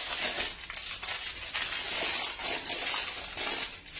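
Greased butter paper crinkling and rustling as hands fold and crumple it over a warm lump of jaggery-sesame mixture.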